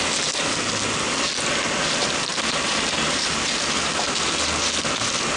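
Plastic wrap crinkling and rustling in irregular small crackles as hands press and roll a log of soft herb butter inside it.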